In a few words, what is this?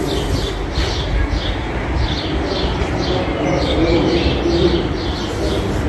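bird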